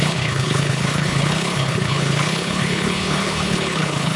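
Motorcycle engine of a home-made two-wheel walking tractor running steadily. It is revved up briefly a little past halfway, then drops back.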